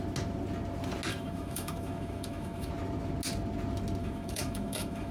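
A few sharp, irregular metal clicks and taps, the loudest about three seconds in: a small pick tool prying at the internal retaining clip under the pushed-down reservoir cap of a Fox Float Evol ATV shock, the clip not yet coming free.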